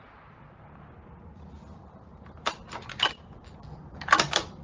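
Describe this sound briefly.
Bolt of a Ruger American Go Wild .300 Win Mag rifle being worked after a shot.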